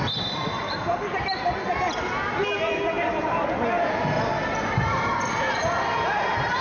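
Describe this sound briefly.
Basketball being dribbled on a hardwood court in a large hall, under steady chatter and shouts from players and spectators.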